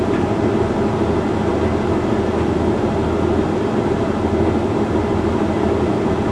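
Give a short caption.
Hoover Link X Care HLX C10DRGR condenser tumble dryer running steadily in the last minutes of a Rapid 45 drying cycle: a constant drum-and-fan hum with a few light clicks scattered through it.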